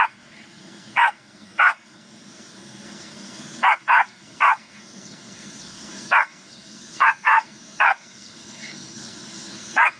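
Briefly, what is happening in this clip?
A West Highland white terrier barking over and over.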